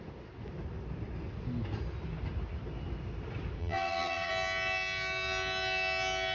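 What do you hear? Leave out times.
Freight train of empty flat wagons rumbling along the track.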